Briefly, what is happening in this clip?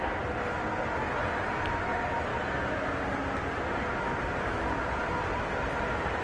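Steady background noise of a large, busy indoor shopping arcade: a constant din of distant voices and footsteps blending with the hall's hum.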